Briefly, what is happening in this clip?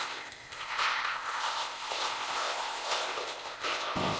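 Large sheets of steaming paper rustling and crinkling as a bundle of steamed silk is unrolled from them.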